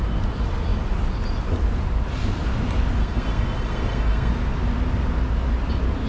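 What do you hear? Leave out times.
A long escalator running: a steady low rumble of its machinery and moving steps.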